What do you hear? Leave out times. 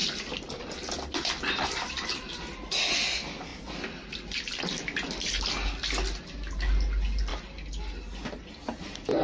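Water splashing and dripping in a plastic basin as a toddler's hair is washed by hand: irregular splashes as wet hair is scrubbed and water is scooped over it.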